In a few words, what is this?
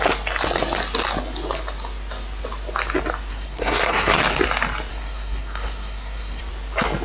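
plastic packet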